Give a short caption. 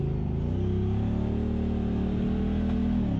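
Side-by-side UTV engine revving up and down again and again under changing throttle.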